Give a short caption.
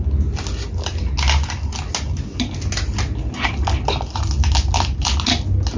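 Irregular small clicks, taps and crinkles of a plastic push-up toy capsule being handled and fitted back onto its stand.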